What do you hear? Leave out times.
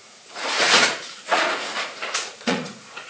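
A hardcover book being handled over its cardboard mailer, with its pages flipped.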